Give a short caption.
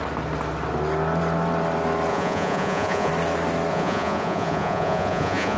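Outboard motor on an inflatable dinghy running steadily under way, with the hiss of water along the hull.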